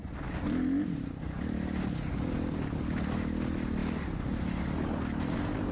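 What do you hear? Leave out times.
Dirt bike engine running along a rough trail.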